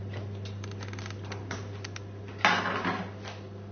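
A run of light clicks, then about two and a half seconds in a metal frying pan is set down on the worktop with a short clatter and scrape.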